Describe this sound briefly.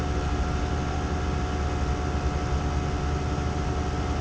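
Micro sprint's Yamaha R6 engine idling steadily.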